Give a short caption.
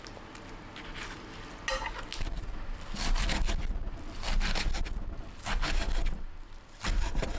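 Kitchenware being handled during food prep: dishes, containers and utensils clinking and knocking at an irregular pace.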